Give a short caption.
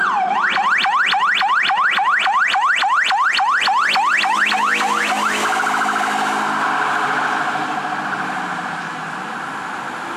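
Fire truck sirens responding: a steady siren tone slides slowly down.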